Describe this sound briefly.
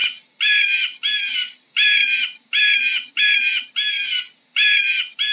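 Eagle calling.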